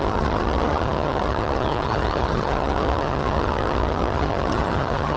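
Steady rush of flowing river water, with wind gusting on the microphone now and then.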